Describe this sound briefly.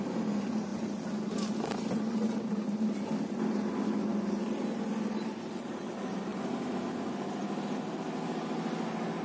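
Steady engine and road noise inside a moving car's cabin.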